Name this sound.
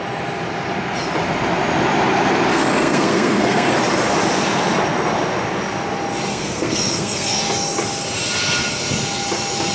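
passing train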